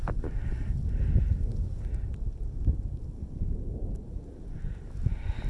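Wind buffeting the phone's microphone at an exposed, snow-covered summit: an uneven low rumble, with a few faint clicks.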